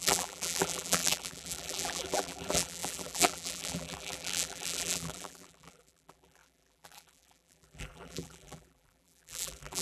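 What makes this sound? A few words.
packing peanuts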